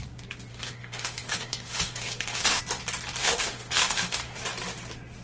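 Plastic wrapper of a trading-card cello pack crinkling and tearing as it is ripped open by gloved hands. The rustling comes in irregular bursts, loudest in the middle.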